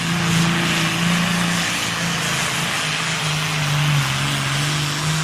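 Diesel pulling tractor running flat out as it drags a weight-transfer sled down the track: a loud, steady engine note over a heavy hiss, its pitch dipping slightly about halfway.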